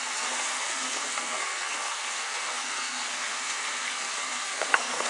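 Steady rushing of a shallow river riffle, with a single sharp tap about four and a half seconds in.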